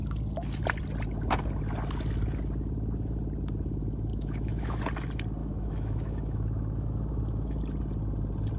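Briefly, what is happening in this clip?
Shallow rice-paddy water splashing and trickling as hands grope for snails and legs wade through the stubble.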